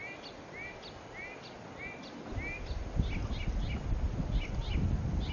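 A bird calling: a run of short, arched chirps about two a second, followed by quicker, higher chirps. About two and a half seconds in, a low rumbling noise comes in underneath and stays.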